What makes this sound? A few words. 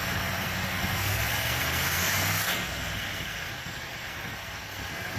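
car engine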